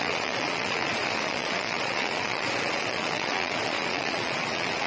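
Small river in flood, its muddy brown water rushing fast: a steady, unbroken rush of water.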